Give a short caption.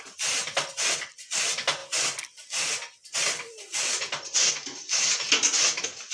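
Hand-cranked chaff cutter chopping green grass and berseem for buffalo fodder.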